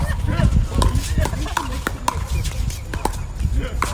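Pickleball paddles striking a plastic pickleball in a quick exchange at the net: a run of sharp pops, about two a second.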